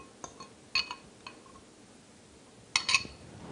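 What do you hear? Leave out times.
Metal fork tapping and scraping against a glass mixing bowl, giving a series of short ringing clinks in small groups.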